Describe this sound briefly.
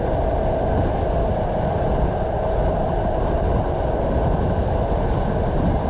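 Passenger train running along the track, heard from inside the carriage at the window: a steady, loud rumble of wheels and carriage with no distinct clicks or squeals.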